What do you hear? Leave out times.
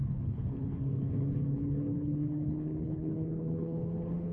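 Car engine heard from inside the cabin, pulling hard along the track, its pitch climbing slowly and dropping back at each gear change, over steady road and tyre noise.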